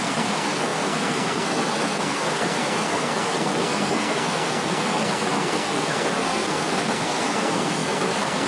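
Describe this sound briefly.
A waterfall's steady, even rush of falling water, unchanging throughout.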